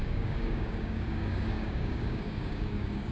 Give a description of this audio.
Traffic Sound, In the bottom of the track, MRT train sounds, Please turn up the volume a little. Binaural recordings, Sony PCM D100+ Soundman OKM II